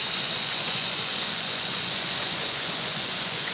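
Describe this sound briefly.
Steady rushing noise of flowing water.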